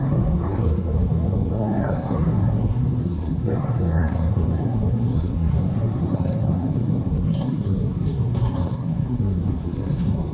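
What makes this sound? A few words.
insect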